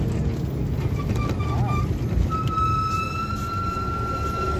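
Vehicle horn: a few short beeps, then one long steady note from about halfway through, over a steady low rumble of vehicle noise.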